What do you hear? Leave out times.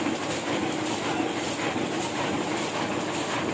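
An old Hashimoto sheetfed offset printing press running at speed: a steady mechanical clatter with an even, repeating clicking as the sheets are fed, printed and delivered.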